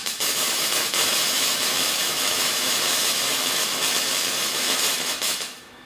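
Welding arc crackling and hissing steadily for about five and a half seconds, then stopping shortly before the end.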